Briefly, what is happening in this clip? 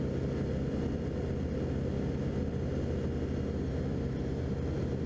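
Skyranger Classic microlight's engine and propeller droning steadily in flight, heard from inside the cockpit.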